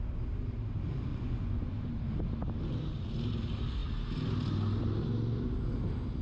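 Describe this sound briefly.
Car driving slowly: steady low engine and tyre rumble.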